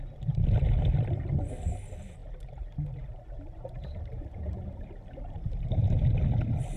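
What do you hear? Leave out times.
Scuba diver breathing through a regulator underwater.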